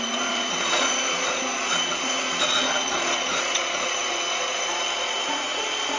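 Electric hand mixer running steadily, its wire beaters churning a thick white foam in a glass bowl, the motor giving a steady high whine, with a couple of brief clicks about a half and two and a half seconds in.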